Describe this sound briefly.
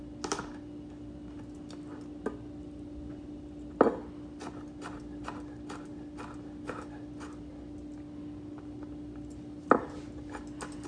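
Chef's knife mincing garlic on a wooden cutting board: irregular light taps of the blade on the wood, with a few louder knocks. A faint steady hum underneath.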